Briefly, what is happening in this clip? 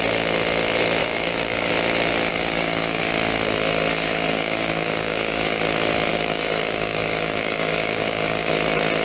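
Winged champ kart's small engine running at racing speed, heard from onboard the kart: a loud, steady buzz that holds nearly the same pitch, with only slight dips and rises as it circles the oval.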